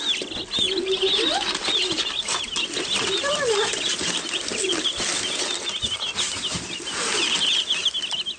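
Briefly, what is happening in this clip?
Wyandotte bantam chicks peeping constantly in quick, high-pitched chirps, with lower gliding bird calls now and then and scratchy rustling.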